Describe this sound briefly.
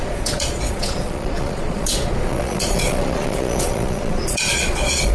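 Wooden chopsticks clicking and scraping against a ceramic plate, gathering up the last noodles, with a few short slurps of noodles in between.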